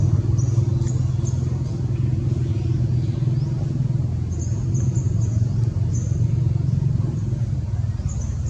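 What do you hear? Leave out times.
Outdoor ambience.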